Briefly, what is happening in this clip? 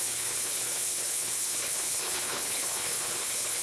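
Snap-on YA2225 plasma cutter with an Alpha 3A air torch cutting sheet steel: a loud steady hiss of the air and arc.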